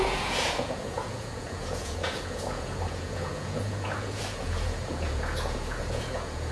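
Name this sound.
human voice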